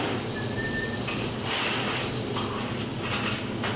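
Barista work clatter behind a café counter: a sharp knock right at the start, another clunk a little under two seconds in, and lighter knocks and clinks after.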